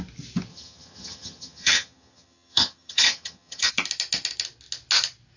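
Hard plastic Beckett (BGS) graded-card case being pried open with a flathead screwdriver: a run of sharp cracks and snaps as the sealed seam gives way. The loudest snap comes about two seconds in, and the cracks come quickly one after another through the second half.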